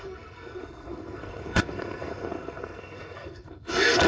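Element RC Enduro Ecto 1/10 rock crawler's electric motor and gears whining faintly and unevenly as it climbs over rocks, with one sharp knock about two seconds in.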